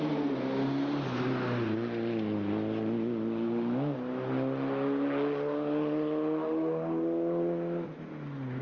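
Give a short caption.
Competition car engine at full throttle through a slalom course: the revs climb steadily, drop briefly.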